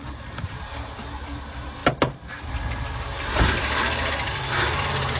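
Ford 460 V8 of a 1978 Ford Chateau van idling just after its first start in 12 years, a steady low rumble that gets louder about three and a half seconds in. Two short sharp clicks come in the middle.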